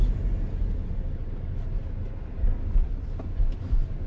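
Cabin noise of a Jeep Compass Trailhawk driving slowly over rough, sandy off-road ground: a steady low rumble, with a few dull thumps in the second half as it rolls over bumps.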